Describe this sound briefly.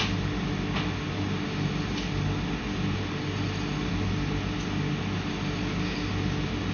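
Steady electrical hum of a stationary electric multiple unit's onboard equipment, heard inside the passenger compartment, with a few faint clicks.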